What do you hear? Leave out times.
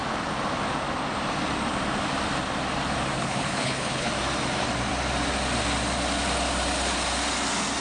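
Road traffic passing close by: vehicle engines and tyre noise.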